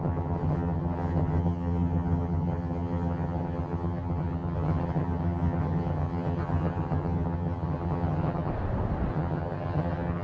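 Strong wind buffeting the microphone over the Fuji T-7 trainer's turboprop engine as the aircraft rolls out after landing; a faint steady engine tone comes through near the end.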